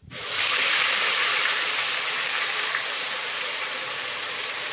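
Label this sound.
frying paste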